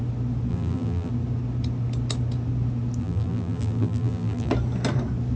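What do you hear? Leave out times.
Scattered small clicks and taps from handling small tools and metal atomizer parts on a desk.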